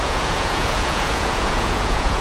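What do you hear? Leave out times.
A steady, even rushing hiss of open-air ambience by a river, with a low rumble of wind on the microphone.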